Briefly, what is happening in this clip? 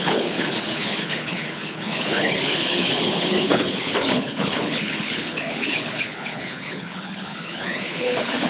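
Electric R/C monster trucks racing on a concrete floor: a high whine of motors and gears rising and falling in three runs, with squeals and knocks from tyres and landings.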